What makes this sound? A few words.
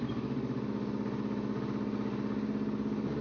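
motorcycle engine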